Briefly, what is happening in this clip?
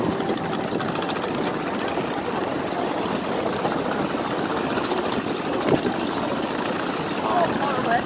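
Busy city street ambience: the indistinct chatter of many pedestrians talking, over the steady sound of traffic passing through a crossing.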